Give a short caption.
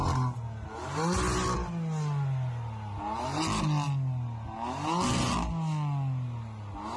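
BMW M4's twin-turbo inline-six, on a stage 1 tune with a catless downpipe, being blipped over and over while stationary. Each rev rises sharply and falls back, with crackles from the exhaust.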